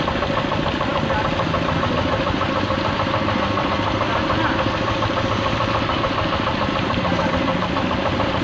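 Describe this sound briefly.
Two-wheel hand tractor's single-cylinder diesel engine running steadily at an even speed.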